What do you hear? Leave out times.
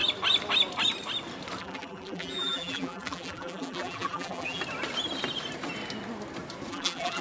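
Gulls calling over a crowd of seabirds.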